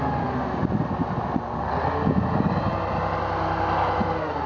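Truck-mounted crane's engine running steadily, powering the crane's hydraulics as the boom lifts a heavy load; its pitch dips slightly near the end.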